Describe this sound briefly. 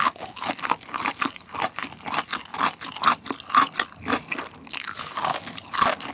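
Close-miked biting and chewing of a Lotteria Jipai, a large Taiwanese-style fried chicken cutlet.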